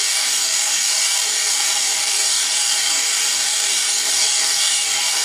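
Compressed-air venturi coolant vacuum-fill tool hissing steadily as it pulls a vacuum on the cooling system, the stage before refilling with coolant.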